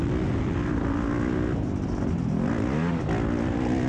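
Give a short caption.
Motocross bike engine heard on board, its pitch rising and falling over and over as the rider opens and closes the throttle through the lap.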